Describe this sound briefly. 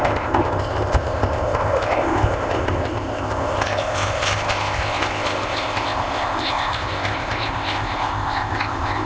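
Model Class 156 diesel multiple unit running on the layout: its small electric motor whines.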